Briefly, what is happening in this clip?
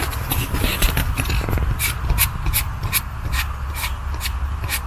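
Camera handling noise: faint scattered clicks and short rustles as the camera is set and adjusted low among grass stems, with a few louder knocks, over a steady low rumble.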